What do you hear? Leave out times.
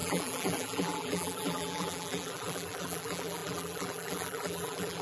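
Wire straightening and cutting machine running.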